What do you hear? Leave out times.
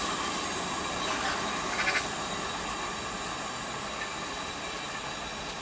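Freight train's container wagons rolling past on the rails and receding, the wheel noise slowly fading.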